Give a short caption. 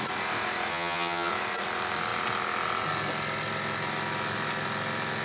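Model horizontal mill steam engines running steadily on their boilers: a fast, even mechanical whirr from the small engines with a constant high steam hiss.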